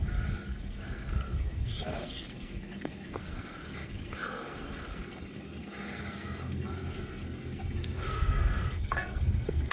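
Water trickling and lapping around a small fishing boat, over a low rumble, with a few sharp clicks near the end.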